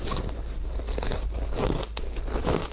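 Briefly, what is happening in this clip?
Shaved ice being bitten and chewed.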